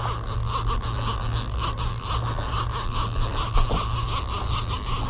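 Fishing reel being cranked, a fast, steady whirring and ticking as a hooked fish is reeled in, over the low steady hum of the boat's engine.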